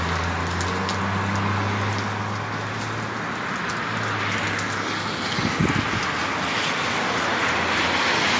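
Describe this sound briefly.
Cars passing on a wet road.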